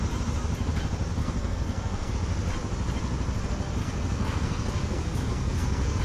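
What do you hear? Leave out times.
Steady road traffic noise on a wet avenue, with a constant low rumble and tyre hiss.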